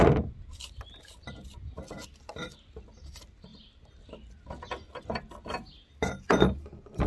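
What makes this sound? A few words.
meat grinder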